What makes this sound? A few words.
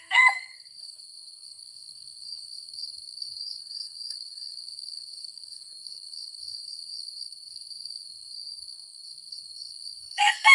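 junglefowl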